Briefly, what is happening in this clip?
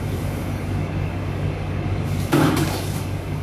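Two sharp snaps and knocks from a cardboard microwave-oven carton as its plastic packing straps are cut and handled.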